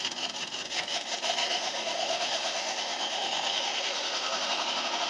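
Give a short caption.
Vehicle engine running under way with a dense, buzzing rattle.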